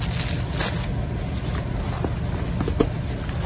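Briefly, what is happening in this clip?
Plastic packaging and a rolled diamond-painting canvas being handled and unfolded: crinkling and rustling with a few light clicks.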